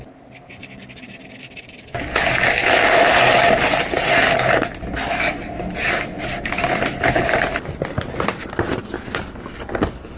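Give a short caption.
Plastic bags and scrap paper crinkling and rustling as they are crumpled and stuffed into a paper fish.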